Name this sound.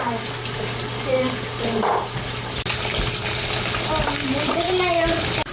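water trickling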